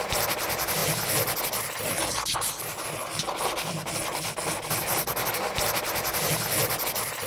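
Rapid scribbling of a pen on paper, a continuous dense scratching and rubbing made of many quick strokes.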